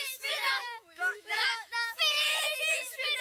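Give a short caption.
A group of boys singing loudly together without accompaniment, in a ragged chant with several long held notes.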